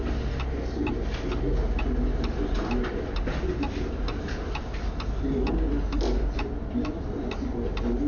Alle ore 17 suonano vari orologi, l'orologiaio Gioacchino Faustinelli si aggira nel negozio e aziona altri orologi. Entra un cliente. Apertura della porta e uscita in via Marconi.
BZ, TAA, Italia, 26 October 2019